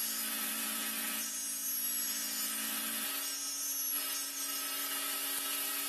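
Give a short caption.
Small bench machine's circular cutter spinning with a steady hum while a thin wood strip is pushed into it again and again to cut notches.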